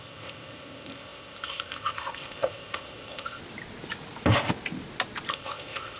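Liquid being poured from jugs into glasses and small glass flasks, with faint dripping and small glass clicks. One sharp clink or knock about four and a half seconds in, then a few lighter clicks.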